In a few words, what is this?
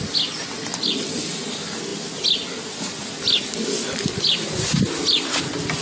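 bird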